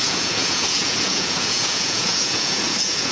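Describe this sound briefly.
Freight train wagons rolling past close by: a steady rumble of steel wheels on rail, with a continuous high wheel squeal over it.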